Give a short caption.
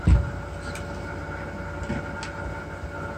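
Scattered clicks and knocks of a cassette deck's parts and casing being handled and fitted together during reassembly.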